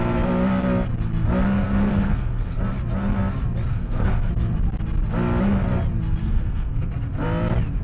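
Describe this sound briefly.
Lancia Stratos rally car's engine heard from inside the cabin, run hard on a stage, its pitch climbing and dropping again and again as the car accelerates and slows.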